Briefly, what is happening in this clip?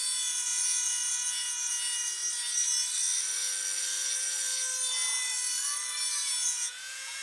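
Dremel rotary tool with a metal grinding wheel running at a steady high-pitched whine, with a grinding hiss as it sharpens the bevel of a steel lawnmower blade.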